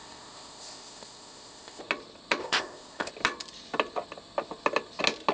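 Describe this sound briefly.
Flush side cutters snipping the excess component leads off a tape deck's circuit board after soldering.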